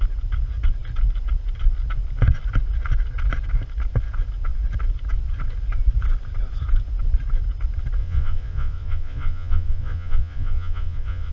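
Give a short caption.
Wind buffeting a moving action camera's microphone during a trail run, a steady low rumble.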